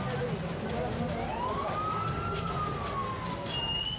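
A siren wailing: one slow rise in pitch over about a second, then a long, slow fall, over a low throbbing background. A short high chirp comes near the end.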